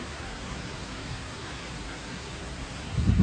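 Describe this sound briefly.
Heavy rain falling steadily during a thunderstorm, an even hiss.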